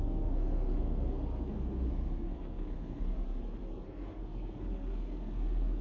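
A loud, steady low rumble with no clear rhythm or separate events.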